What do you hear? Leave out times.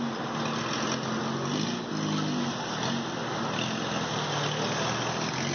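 City street traffic: engines of passing vehicles running over a steady wash of road noise.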